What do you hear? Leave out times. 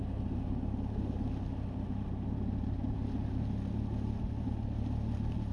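Boat engine running steadily with a low drone.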